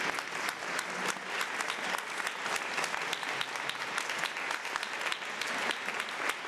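Audience applauding: a steady, dense mass of clapping.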